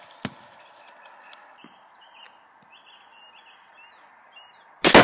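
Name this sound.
gunshot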